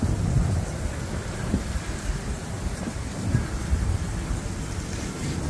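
Outdoor background noise: an uneven low rumble under a steady hiss.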